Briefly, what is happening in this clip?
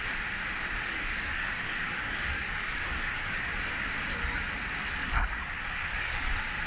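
Steady rushing of water in a canyon creek, with a small waterfall pouring into a pool.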